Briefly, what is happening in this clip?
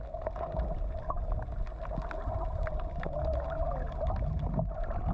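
Underwater sound picked up by a submerged camera: muffled rumbling water noise with scattered crackles and a steady hum.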